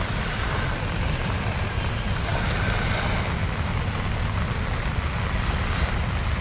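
Steady wind rumbling on the microphone over the soft wash of small waves lapping a sandy shore.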